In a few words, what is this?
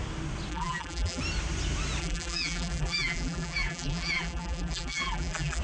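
bird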